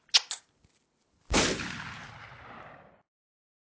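Two short clicks, then a single sudden loud bang that dies away over about a second and a half and cuts off abruptly into silence.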